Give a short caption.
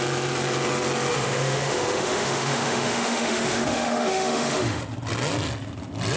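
Mud bog truck engines running hard at steady high revs.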